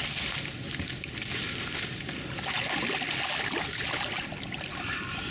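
Water splashing and sloshing around a hooked wels catfish being played at the surface, with scattered knocks and rustling.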